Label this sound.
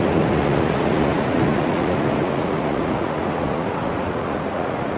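ocean waves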